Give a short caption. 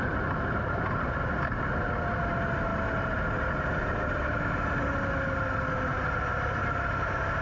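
Triumph Speed Triple 1050's inline three-cylinder engine running on the road.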